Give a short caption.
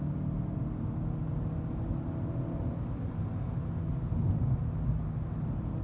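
Seat Ibiza 1.4 16-valve four-cylinder petrol engine heard from inside the cabin while driving, its revs climbing slowly under acceleration in two runs, over a steady drone of engine and road noise.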